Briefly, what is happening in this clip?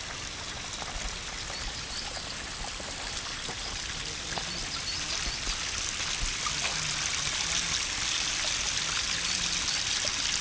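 Spring water pouring from a small outlet and trickling down a rock face.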